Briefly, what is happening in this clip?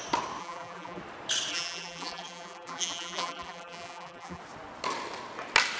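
Tennis rally on a hard court: a tennis ball being struck by rackets and bouncing, about ten sharp, irregularly spaced hits and bounces, some with a short high ring.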